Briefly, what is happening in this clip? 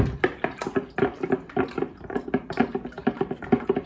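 Wooden spoon stirring pickling lime into water in a plastic pitcher.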